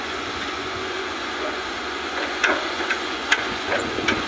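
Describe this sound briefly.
Hitachi crawler excavator's diesel engine running steadily as it works a dig-and-load cycle, with sharp metallic clanks and knocks from the bucket and boom now and then.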